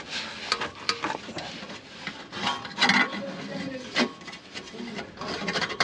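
Hands rubbing and scraping along the heat-wrapped exhaust pipe of a diesel heater, with a few sharp clicks and knocks as it is handled, the loudest a little past the middle.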